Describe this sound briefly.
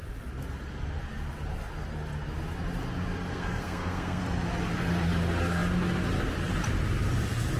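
Street traffic.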